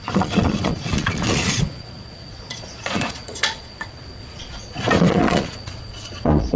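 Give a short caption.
Split wooden kindling sticks being laid and knocked into the ashy firebox of a brick wood stove.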